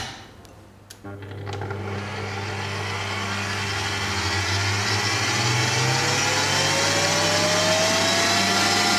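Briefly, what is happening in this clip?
A click.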